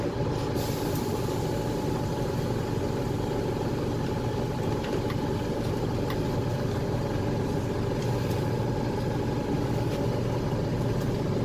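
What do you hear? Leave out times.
Steady engine and running hum of a KL6850A2 low-floor midibus, heard from inside the passenger cabin.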